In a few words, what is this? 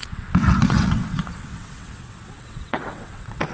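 fireworks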